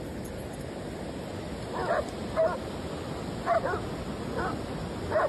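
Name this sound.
dog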